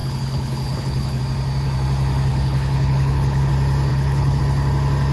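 Semi truck's diesel engine running, heard from inside the cab as a steady low drone that grows a little louder about two seconds in.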